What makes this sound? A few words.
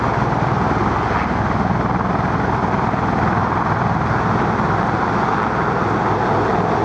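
helicopter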